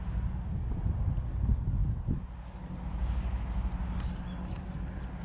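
Wind buffeting the microphone: a low, fluttering rumble that swells and eases.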